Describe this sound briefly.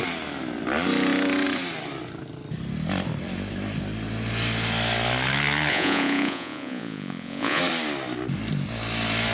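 Dirt bike engine revving hard and backing off again and again, its pitch climbing on the run-in to jumps and dropping away while the bike is in the air.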